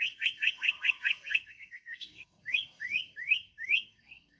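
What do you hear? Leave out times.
Common iora singing.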